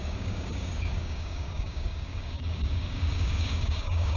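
Jet-ski-powered boat (a Sea-Doo docked into a Sealver Wave Boat hull) running fast over water: a steady, loud low rumble and rushing noise, heavy with wind buffeting the microphone.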